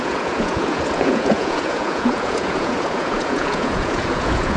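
Creek water rushing steadily over a rocky riffle.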